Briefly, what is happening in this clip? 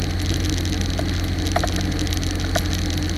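Steady drone of a small airplane's engine and propeller, heard from a camera mounted on the aircraft, with wind noise over it and a few faint clicks.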